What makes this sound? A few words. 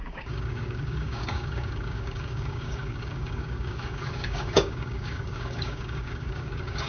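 aquarium equipment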